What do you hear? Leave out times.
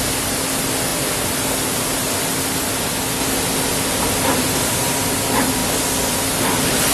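Doosan Puma 240C CNC lathe running under power: a steady hiss with a low hum and a faint higher tone over it.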